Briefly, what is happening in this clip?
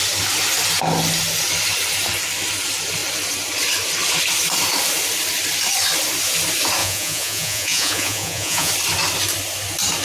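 A perforated steel ladle stirring and scraping pea-and-masala gravy in a hot iron kadhai, clicking against the pan over a steady sizzle.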